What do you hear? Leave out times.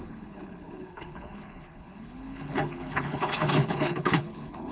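JCB backhoe loader's diesel engine running, its pitch rising and falling as the rear bucket digs into stony ground.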